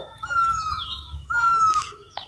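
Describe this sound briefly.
Birds calling.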